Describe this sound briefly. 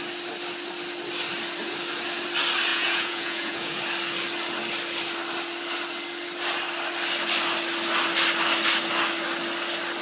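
Steam cleaner jetting steam through its wand nozzle onto a carpeted car floor mat: a steady hiss over the machine's constant hum.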